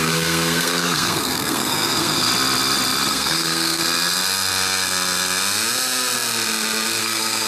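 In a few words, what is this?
model engine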